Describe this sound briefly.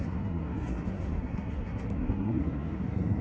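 Kintetsu rapid express electric train running through an underground tunnel, heard from inside the front car.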